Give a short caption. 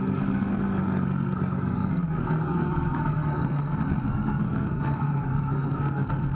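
Kawasaki KVF650 ATV's V-twin engine running under way on a dirt trail, its pitch rising and falling several times with the throttle.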